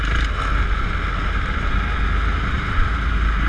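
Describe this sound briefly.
Motocross bike engine running and revving as the bike is ridden over a dirt track, heard from a camera mounted on the bike, with wind buffeting the microphone.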